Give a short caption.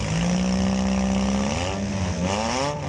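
Demolition derby compact car's engine revving hard, its pitch climbing and falling again and again as the car accelerates, backs up and changes direction.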